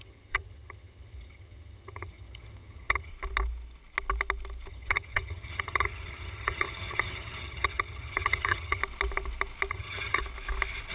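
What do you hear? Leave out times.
Ride noise from a mountain bike descending a rocky dirt trail, picked up by a helmet-mounted camera: wind buffeting the microphone in a low rumble, with constant rattling and clicking of the bike over stones and bumps.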